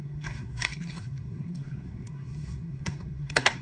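A plastic Blu-ray case and its paper inserts being handled as the inserts go back in: scattered light clicks and rustles over a steady low hum, with two sharp clicks close together near the end.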